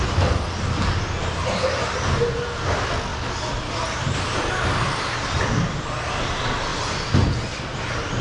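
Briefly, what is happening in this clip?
Radio-controlled stadium trucks racing on a carpet track: the steady noise of their motors and tyres, with scattered sharp knocks from the trucks hitting the track or its borders.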